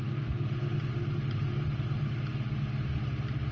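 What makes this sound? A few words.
machine hum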